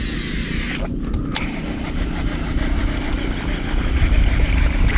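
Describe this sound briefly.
A boat's low steady rumble with water noise.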